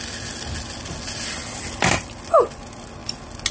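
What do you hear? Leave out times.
Rice ramen noodles hissing on the hot plates of a Dash mini waffle maker, with light clicks of wooden chopsticks beforehand.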